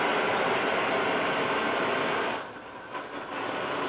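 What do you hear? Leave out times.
SearPro propane searing torch burning with a steady rushing flame while tipped with the cylinder up. Having no check valve, it passes liquid propane through the nozzle.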